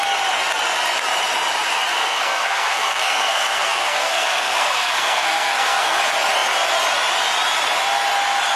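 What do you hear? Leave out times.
Large arena crowd cheering and applauding steadily, with short shrill whistles rising above the noise now and then.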